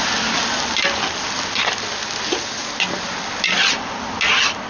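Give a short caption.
Food sizzling as it fries in a hot pan while a metal utensil stirs it, with frequent clanks and a few short scrapes of metal on metal.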